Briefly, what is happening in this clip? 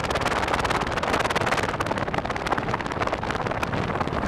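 Cessna 172's piston engine running with a steady low hum.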